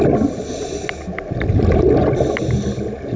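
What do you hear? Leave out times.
Scuba regulator breathing underwater, muffled through the GoPro Hero3's sealed waterproof housing.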